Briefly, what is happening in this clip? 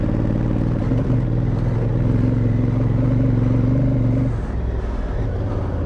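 Honda Africa Twin's parallel-twin engine running on the move, its note holding steady and easing briefly a couple of times as the throttle comes off, under wind rush.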